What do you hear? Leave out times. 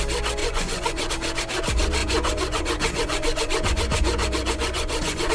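Handsaw with a wooden handle sawing through wood in steady back-and-forth strokes, its teeth rasping as it cuts. It is trimming off the protruding excess of a freshly glued wooden throat insert in a wooden plane.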